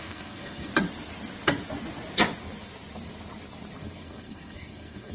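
Food cooking in a wok: a steady sizzling hiss that slowly fades, with three sharp clicks between about one and two and a half seconds in.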